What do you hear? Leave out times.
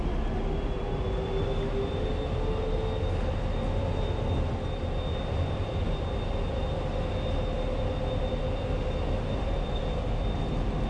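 Inside the car of the PHX Sky Train, a rubber-tyred Bombardier Innovia APM 200 automated people mover, running along its guideway with a steady low rumble.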